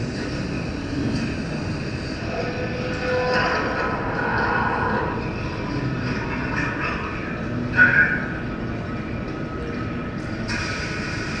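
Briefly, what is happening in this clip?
Steady machine running noise with several whining tones, from the soundtrack of a toilet demonstration video.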